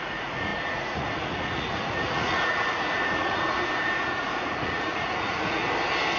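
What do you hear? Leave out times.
McDonnell Douglas MD-87 jet airliner taxiing, its engines running with a steady roar and a thin high whine.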